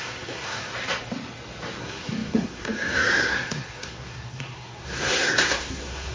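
A person breathing audibly twice, two short breaths under a second each and about two seconds apart, over a faint steady low hum.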